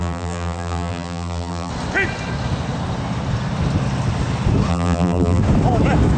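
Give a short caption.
Indistinct distant shouts and voices across an open practice field.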